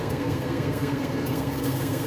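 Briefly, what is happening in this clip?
Steady mechanical fan hum, with a few sharp crackles and pops from hot oil in a wok where chicken pieces are frying.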